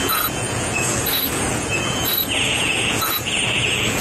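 Automatic three-side-seal bag-making machine running, its sealing and cutting stroke knocking about once a second in a steady cycle. From about halfway through, stretches of hiss come in over the cycle.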